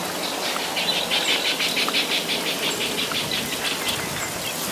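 A rapid high-pitched trill of about nine pulses a second, lasting about two seconds, from a calling bird or insect, over steady outdoor background noise.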